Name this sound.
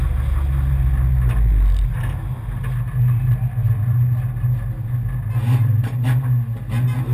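car engine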